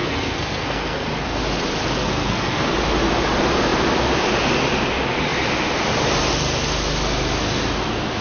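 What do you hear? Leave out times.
Go-kart engines running around an indoor track, a continuous engine noise that swells several times as karts pass close by, in a large concrete hall.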